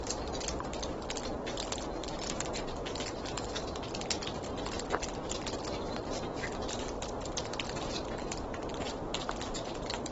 Gammlia forest, Umeå. Thawing snow drips
Thawing snow drips from under ski bridge